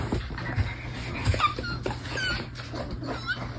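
Frenchton puppy whimpering faintly: a few short, high-pitched whines about a second apart in the second half.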